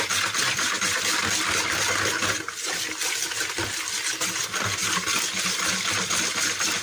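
Wire whisk beating warm milk and bread yeast in a plastic bowl: fast, even strokes of liquid sloshing against the bowl.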